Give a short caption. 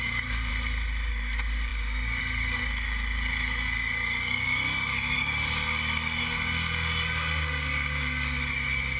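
KTM motorcycle engine running while riding up a winding mountain road, its pitch falling and rising several times as the throttle opens and closes through the bends.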